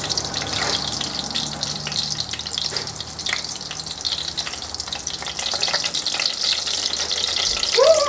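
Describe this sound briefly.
Elephant-ear dough deep-frying in hot oil in an electric skillet: a steady crackling sizzle.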